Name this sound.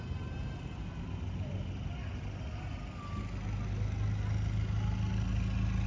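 van engine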